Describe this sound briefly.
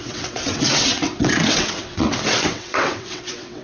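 Handling noises from shrink-wrapped cardboard card boxes being moved on a table.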